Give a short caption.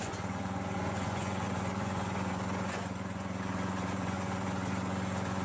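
Briggs & Stratton 17.5 HP engine of a Troy-Bilt (MTD) lawn tractor running steadily.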